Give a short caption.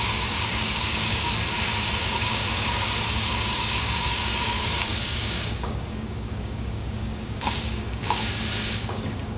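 Eight decapped LS fuel injectors held wide open on a makeshift flow bench, spraying fuel into cups with a steady hiss over the hum of an electric fuel pump during an injector flow test.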